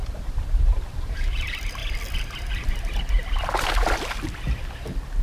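Water lapping and sloshing against an aluminium fishing boat's hull, with wind rumbling on the microphone, and a short splashy rush about four seconds in.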